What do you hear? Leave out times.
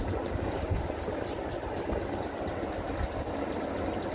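A steady, low background rumble of running machinery, with no clear pitch.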